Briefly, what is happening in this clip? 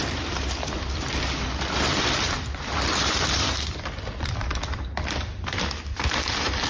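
1000-piece cardboard jigsaw puzzle poured out of its plastic bag onto a wooden table.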